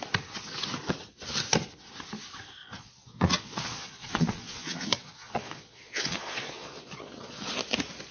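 Cardboard box being opened by hand: flaps and sleeve rubbing and scraping, with irregular taps and rustles.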